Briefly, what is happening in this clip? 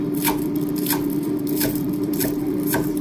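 Kitchen knife chopping green onions on a wooden cutting board.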